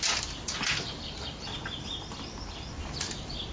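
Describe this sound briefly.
Thin plastic film crinkling and clicking as the liner of a waterproof screen adhesive tape is handled and peeled off. Scattered sharp ticks and crackles.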